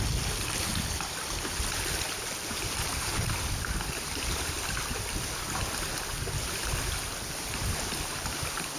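Wind buffeting the microphone in uneven gusts, over a steady hiss of small waves lapping at the lake shore.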